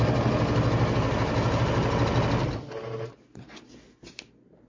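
Electric sewing machine stitching at a steady speed, its motor humming with the fast patter of the needle, then stopping about two and a half seconds in. Faint clicks of handling follow.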